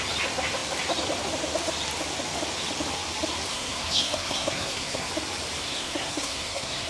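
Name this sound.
chicken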